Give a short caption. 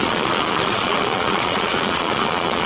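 Steady outdoor night ambience: a constant rushing noise.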